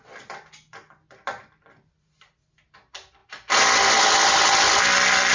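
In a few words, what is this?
hammer and drill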